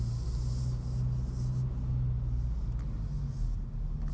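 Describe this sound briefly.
Toyota GR86's 2.4-litre flat-four through a Borla S-Type exhaust, heard from inside the cabin while driving: a steady, low engine and exhaust note.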